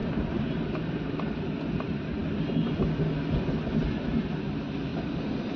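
Steady low rumble of a vehicle driving along a city street: engine and road noise, with a few faint ticks.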